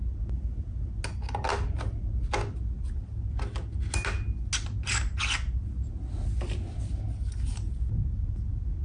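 Sharp clicks and light knocks of a TTArtisan 17mm f/1.4 lens being twisted onto a Sony ZV-E1's E-mount, the clicks coming thickest in the middle, with a brief rubbing sound and one last click near the end. A low steady hum runs underneath.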